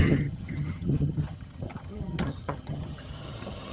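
Footsteps crunching on gravel as people back away from a lit fountain firework, with a brief voice sound. Near the end a steady, quieter hiss sets in as the fountain starts spraying sparks.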